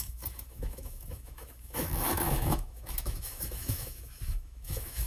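Fabric organizer caddy being handled: its fabric and zippered pocket rubbing and rustling, with scattered light clicks and one louder rasp lasting about a second, about one and a half seconds in.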